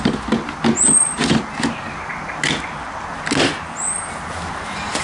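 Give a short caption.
A string of sharp plastic clicks and knocks from handling a Spear and Jackson 40 V cordless rotary mower by hand.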